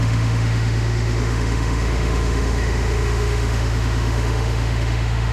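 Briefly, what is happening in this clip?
Diesel pickup truck engine idling steadily just after a cold start with the engine cold from sitting outside overnight. It runs loud and even, with a fast, regular clatter under the low hum.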